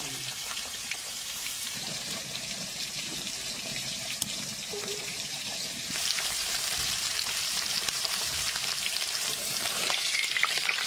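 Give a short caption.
Climbing perch sizzling as they deep-fry in hot oil in a steel wok, a loud, dense crackling hiss, with occasional scrapes and clicks of a metal spatula and wire skimmer turning the fish.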